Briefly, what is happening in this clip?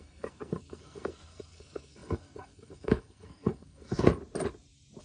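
Plastic parts of a Kawasaki Brute Force 300 ATV's airbox being handled and worked loose by hand: a run of irregular clicks and knocks.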